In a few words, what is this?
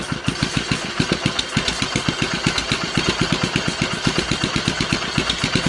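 motorcycle engine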